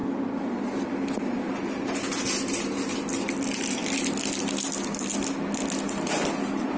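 Irregular crinkling, rustling noise over a steady low hum, with a sharp click about a second in and another near the end.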